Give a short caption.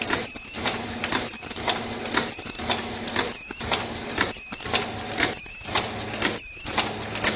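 Automatic face-mask production machine with ultrasonic ear-loop welding running.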